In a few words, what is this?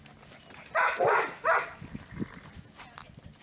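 dog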